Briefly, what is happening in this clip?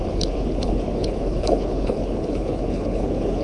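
A steady low rush of flowing water and wind on the microphone, with faint irregular ticks and scraping from a spinning reel being cranked to retrieve a lure.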